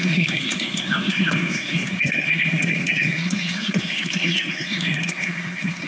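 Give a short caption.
Small birds singing in repeated trills and chirps, over the crackling and popping of a wood campfire.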